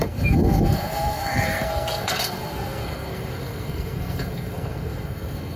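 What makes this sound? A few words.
chopping knife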